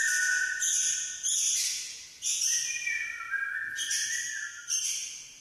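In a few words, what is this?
bulbul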